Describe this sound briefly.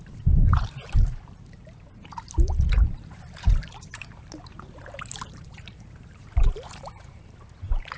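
Lake water lapping and dripping around a kayak.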